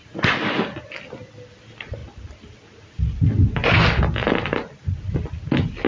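Hands crushing and crumbling dyed black gym chalk and cornstarch chunks: soft, gritty crunches and powdery crumbling with small clicks. The crunching gets heavier and more continuous from about three seconds in.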